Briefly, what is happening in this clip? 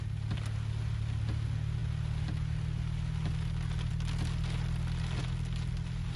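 Heavy rain pelting a car's windshield and roof, heard from inside the cabin: a dense, steady patter of countless drop impacts over a loud low rumble.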